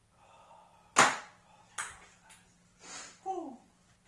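A thrown ping-pong ball landing and bouncing: a sharp click about a second in, a second smaller click a second later and a faint third one, the bounces coming closer together. Near the end a short falling vocal exclamation.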